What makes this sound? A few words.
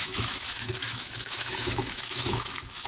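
plastic bag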